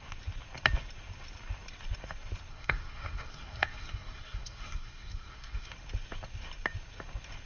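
Mountain bike rolling over bumpy grass: irregular sharp metallic clicks and rattles, about one a second, over a steady low rumble.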